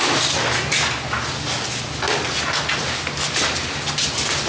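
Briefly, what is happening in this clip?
Clothing rustling and handling noises from a pat-down search.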